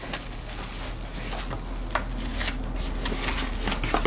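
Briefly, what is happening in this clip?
Bubble-wrap packaging and a cardboard box being handled.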